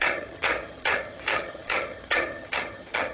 Le Bois-Plage-en-Ré, France - Wind on the boats masts
The weather is good but there's a strong wind today. Masts of the small boats move on the wind.